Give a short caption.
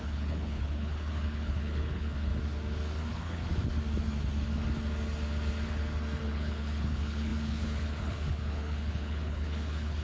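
Heavy diesel engine of a hydraulic excavator running steadily while it digs, its pitch shifting a few times as the load changes.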